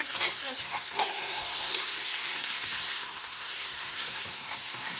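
Flat rice noodles sizzling in hot oil in the inner pot of an electric pressure cooker, stir-fried and tossed with a spatula that clicks and scrapes against the pot. The sizzle is a steady hiss.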